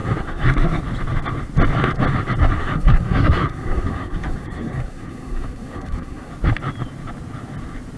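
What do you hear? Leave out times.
Quad bike (ATV) engine running at low speed, with scattered knocks and rattles as it moves.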